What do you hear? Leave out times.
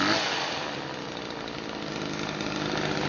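Homelite XL chainsaw's small two-stroke engine running at idle.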